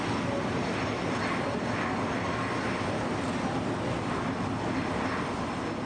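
Bombardier Challenger 650 business jet's twin rear-mounted GE CF34 turbofans running at low power as it rolls out slowly on a wet runway after landing: a steady rush of jet noise with a thin high whine.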